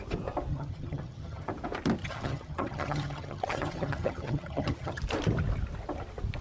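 Irregular knocks, clunks and water splashing in and around a small fishing boat while a hooked fish is played to the side and the long-handled landing net is grabbed and swung out.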